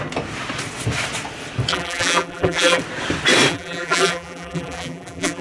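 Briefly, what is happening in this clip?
A person blowing hard on freshly lit kindling in a wood-burning stove's firebox.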